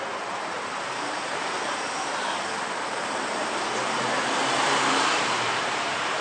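Street traffic noise, swelling about four and a half seconds in as a motor scooter passes close by.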